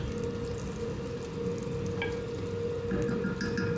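Ginger sizzling as it sautés in melted butter with a little oil in a stainless steel pot, stirred with a wooden spatula that clicks against the pot once about two seconds in and a few times near the end. A steady hum runs underneath.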